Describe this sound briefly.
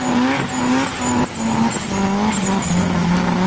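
High-boost turbocharged Toyota engine held at high revs during a burnout, the revs rising and falling again and again over the constant squeal and hiss of spinning rear tyres.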